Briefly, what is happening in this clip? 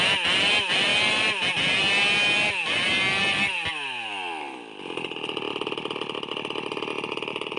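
A two-stroke chainsaw running at a steady idle.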